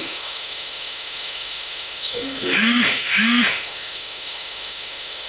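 Two short voiced calls, each rising then falling in pitch, about half a second apart, over a steady faint hiss.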